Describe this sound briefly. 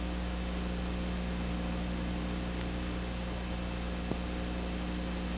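Steady electrical hum with hiss, the noise floor of an old videotape recording carrying no sound of the game.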